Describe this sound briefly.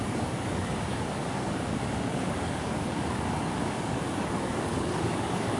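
Mountain river rushing over rocks and small rapids.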